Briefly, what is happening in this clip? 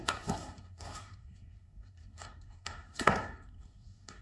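Scattered light clicks and taps of small objects being handled, about ten of them at uneven intervals.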